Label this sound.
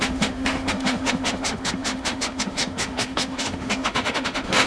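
ratchet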